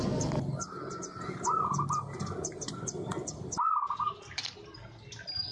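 A bird calling in two short runs of quick repeated notes, about one and a half seconds in and again about three and a half seconds in, with scattered short high chirps from small birds around them.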